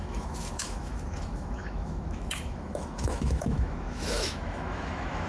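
Thin Bible pages being leafed through by hand: scattered light paper flicks and rustles, a quick cluster of them a little past the middle, then a short swish.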